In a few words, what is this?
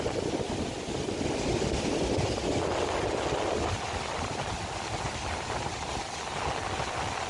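surf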